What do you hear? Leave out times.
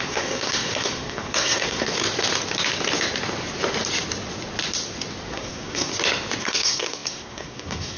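Kami origami paper rustling and crinkling as hands fold and crease it, a run of irregular sharp crackles.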